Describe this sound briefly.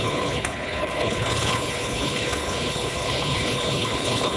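TM-26120G centre lathe running with a steady gear whine, turning a steel hydraulic cylinder rod while the tool cuts near the rod eye to part it off.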